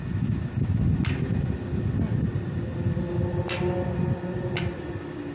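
Low rumbling noise with a steady hum underneath and a few sharp clicks: one about half a second in, and two more near the end.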